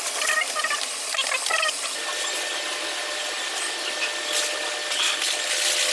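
Short squeaky chirps and clicks for about two seconds, then a steady faint room hum with a thin high tone and a few light clicks and knocks as packaged goods are handled and set down.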